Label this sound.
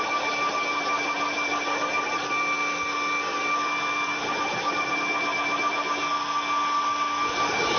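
hair dryer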